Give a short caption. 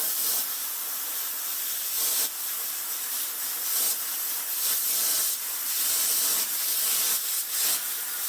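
Electric arc welding of steel.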